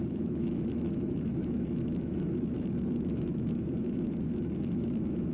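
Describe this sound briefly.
Steady, low engine and air noise of a Boeing 737-800 airliner heard inside the cabin, from its CFM56-7B turbofan engines and the airflow over the fuselage.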